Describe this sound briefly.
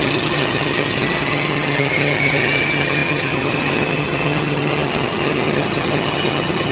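British Rail Class 14 diesel-hydraulic locomotive D9531 working a train.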